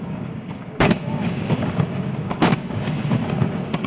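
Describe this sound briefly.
Fireworks bursting.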